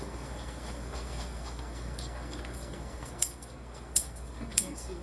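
Small grooming shears snipping the hair on a dog's face: four crisp snips in the second half, about one every half second or so, over a steady low hum.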